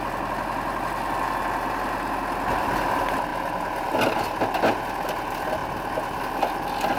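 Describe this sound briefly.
Tracked loader's diesel engine running.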